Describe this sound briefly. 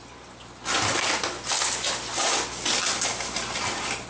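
Granulated sugar poured from its plastic bag into a measuring cup.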